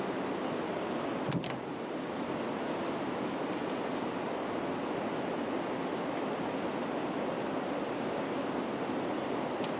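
Steady rushing noise, with one sharp click about a second in.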